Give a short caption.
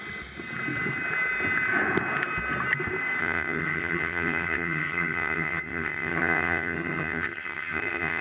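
Underwater water noise picked up by a snorkeler's camera: a steady hiss and slosh.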